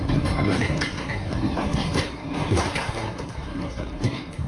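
Room shaking in a strong earthquake: a continuous low rumble with household objects on the shelves rattling, knocking together and clattering down, in many irregular knocks.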